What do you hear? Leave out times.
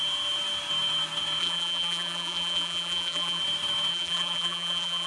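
Wood lathe running steadily with a high whine, while a paper towel is held against the spinning pen blank to burnish in friction polish.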